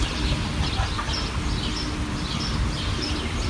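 Small birds chirping in the surrounding trees: many short, high chirps repeating throughout, over faint outdoor ambience with a faint steady low hum.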